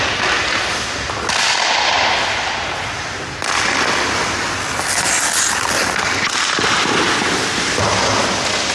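Sharp cracks echoing around an ice rink, two of them about two seconds apart and a third near the end, typical of hockey stick and puck impacts. In between, hockey skate blades scrape and carve the ice for a couple of seconds.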